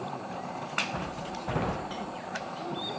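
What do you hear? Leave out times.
Small songbird calling.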